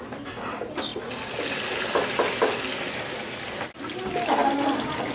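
Kitchen tap running into a stainless steel bowl of vegetables in a steel sink, the stream splashing over the vegetables as hands rub and turn them.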